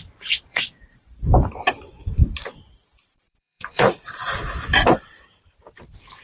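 Handling sounds of a sauce bottle being opened: scattered small clicks and rustles and a couple of dull knocks, with one sharp click about three and a half seconds in.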